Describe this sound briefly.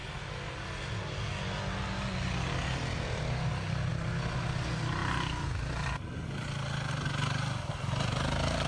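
Dirt bike engines revving over rough ground, the pitch rising and falling with the throttle.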